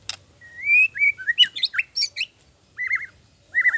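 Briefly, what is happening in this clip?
White-rumped shama (murai batu) singing.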